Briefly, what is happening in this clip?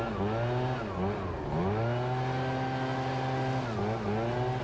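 ECHO PB-8010 two-stroke backpack leaf blower running, its pitch swooping up and down again and again as the throttle is worked, with stretches held steady at high speed in between.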